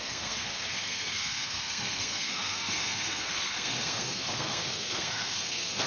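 Steady loud hiss of metalworking: sparks from grinding and arc welding steel.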